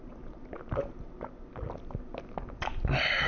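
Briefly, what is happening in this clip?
A man drinking beer from a glass mug: faint swallowing clicks.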